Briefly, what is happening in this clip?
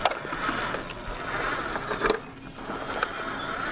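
1/10-scale RC4WD Ford Raptor truck crawling through brush and over gravel: plants rustling and crackling against the body and tyres, with a few sharp knocks from stones.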